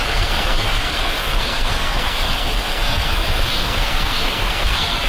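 Steady outdoor rushing noise with uneven low rumble from wind buffeting the microphone, after a split-second gap in the sound near the start.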